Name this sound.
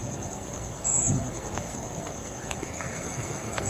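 insects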